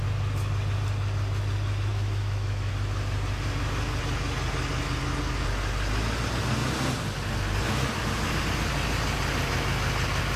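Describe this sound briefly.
Chevrolet pickup's Duramax diesel V8 running as the truck is driven at low speed, turned around and backed in. The engine note swells briefly a couple of times.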